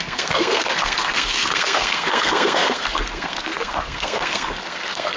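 Shallow river water gurgling and splashing around a hooked chinook salmon held in the shallows, with many small, sharp splashes throughout.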